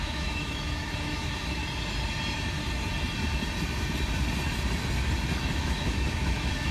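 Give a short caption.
Railroad cars of a freight train rolling past at a steady speed: a continuous rumble of wheels on rail with steady high ringing tones above it.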